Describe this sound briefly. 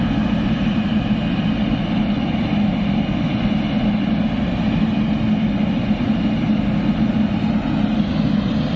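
Jet engines of a Boeing 777-300ER, its GE90 turbofans, running steadily.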